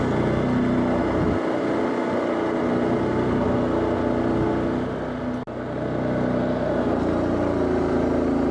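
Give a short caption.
Motor trolley (draisine) riding on narrow-gauge rails: its engine runs steadily.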